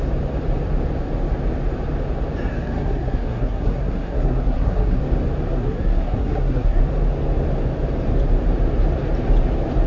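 Steady road and engine noise of a 1-ton truck cruising at highway speed, heard from the cab: a low, even drone with tyre rumble.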